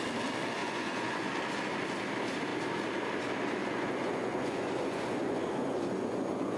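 Granite curling stone running down pebbled ice after its release, a steady rumble that starts suddenly.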